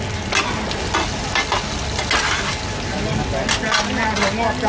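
Mussel pancakes (hoi tod) sizzling in oil on a large flat wok, with metal spatulas clanking and scraping against the pan about seven times.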